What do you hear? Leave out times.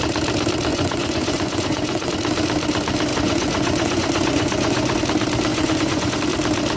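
Yamato domestic sewing machine stitching a seam in thin fabric.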